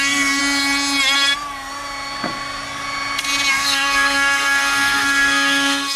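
Handheld router running with a steady high-pitched buzzing whine while routing over the edges of a wooden slat. The whine drops away for about two seconds from about a second in, then comes back.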